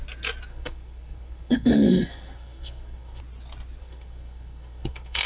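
Light clicks and taps of painting supplies being handled, with a louder thump about one and a half seconds in and a short rustle near the end, over a steady low hum.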